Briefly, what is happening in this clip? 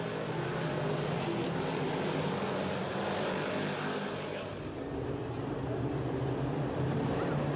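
A field of 358 Modified dirt-track race cars running at speed, their 358-cubic-inch V8 engines loud and continuous.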